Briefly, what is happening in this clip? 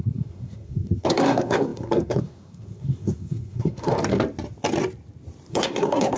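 Wooden boards being handled, knocking and clattering against each other, with plastic sheeting rustling.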